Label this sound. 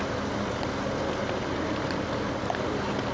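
engine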